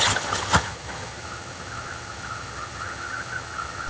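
A single shot from a scoped .308 rifle near the end, sudden and very loud, with its report carrying on after it.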